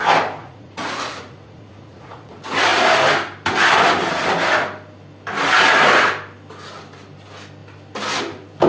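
A plastering trowel scraping wet plaster in a series of separate strokes, each a half to one second long, first against the wall and then against the bucket and float while plaster is loaded. A short sharp knock comes near the end.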